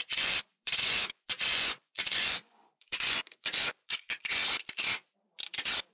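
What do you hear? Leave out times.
Small neodymium magnetic balls clicking and snapping together as strips of balls are pressed onto a magnetic-ball structure, a rapid, irregular run of sharp clicks.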